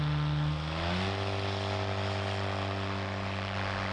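Viking 195 engine, a turbocharged Honda Accord engine with a reduction gearbox, driving the propeller of a light STOL plane. It runs steady at low power, then about a second in its pitch rises quickly as it goes to full throttle and holds at takeoff power, louder and with more propeller rush, through the short takeoff run and liftoff.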